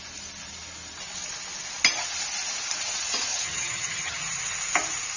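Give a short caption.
Onions, tomatoes and curry leaves sizzling in hot oil in a non-stick kadai, a steady high hiss, while a steel spatula stirs them.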